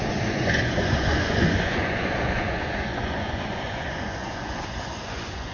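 A road vehicle passing, its noise swelling to a peak about one and a half seconds in and then slowly fading away.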